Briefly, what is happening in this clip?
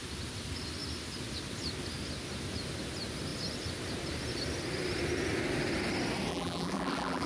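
Outdoor ambience of wind rumble with a small bird's short, high chirps.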